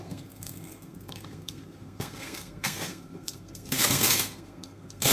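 A few light clicks of metal tongs against a nonstick frying pan as the cooked paratha is lifted out, then aluminium foil crinkling in two loud bursts, about four seconds in and again near the end, as it is folded over the paratha.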